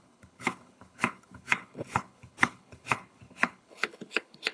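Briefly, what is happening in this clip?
Kitchen knife chopping cucumber on a wooden cutting board.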